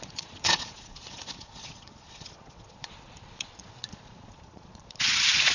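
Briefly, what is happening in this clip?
Chicken pieces frying in oil in a frying pan over a campfire.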